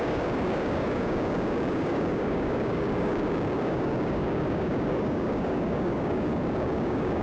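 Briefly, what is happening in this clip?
Yamaha R1 sport bike's inline-four engine running under way.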